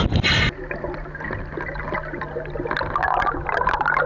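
Water sloshing at the surface, then cut off abruptly as the microphone goes under. After that, muffled underwater bubbling with scattered crackling clicks over a low steady hum, busier in the last second or so.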